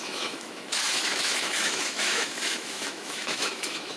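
Mouth chewing a bite of crispy fried chicken: soft, irregular crunches, busiest in the first half and thinning out after.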